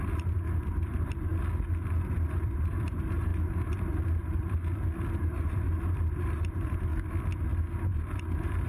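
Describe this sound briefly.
Steady, loud low rumble of wind and road vibration on a bicycle seat-post-mounted GoPro Hero 2 in its housing as the bike rolls along, with scattered light clicks.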